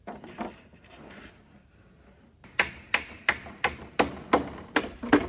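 Hammer driving a nail into wooden framing: a run of about eight sharp strikes, a little over three a second, starting about two and a half seconds in. Before it come a couple of fainter knocks.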